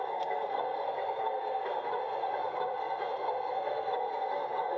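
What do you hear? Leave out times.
Motor and gearing of an LGB model of the HSB Mallet steam locomotive running along the track: a steady mechanical whir with fast, fine ticking.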